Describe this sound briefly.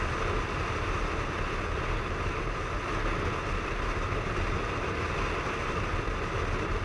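Triumph Speed Triple three-cylinder motorcycle being ridden on the road.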